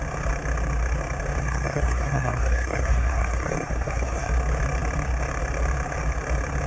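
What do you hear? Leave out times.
Uneven low rumble of wind buffeting a handlebar-mounted camera's microphone, mixed with the fat-bike tyre rolling over wet sand and shells.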